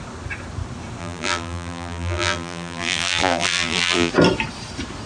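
Pencil marking and handling of a Woodpeckers story stick held against a wooden bench top: a few scattered light clicks, then a quicker run of short scratchy rubs and taps over the last few seconds.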